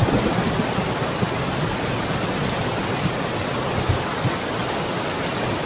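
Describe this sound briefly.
Steady rain falling, with thunder.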